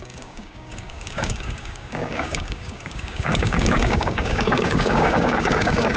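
Calibre Bossnut mountain bike descending a dirt trail: tyres rolling and crunching over dirt and roots, with the bike knocking and rattling over bumps. The noise grows louder over the first few seconds.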